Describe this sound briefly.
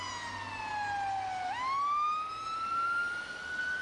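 UK fire engine siren on wail.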